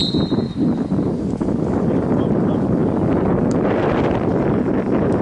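Referee's whistle, one steady blast about a second long near the start, over the steady rush of wind on the microphone.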